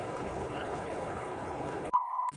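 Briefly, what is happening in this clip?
UAZ off-road vehicle's engine running steadily as it crawls through a muddy, water-filled rut.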